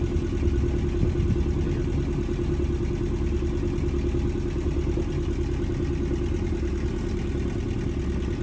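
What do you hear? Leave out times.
A sailing boat's engine running steadily at a constant speed, an even hum with a low rumble underneath.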